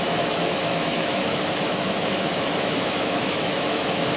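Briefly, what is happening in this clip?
Steady rushing noise of a running fan-type motor, with a constant hum in it and no change in level.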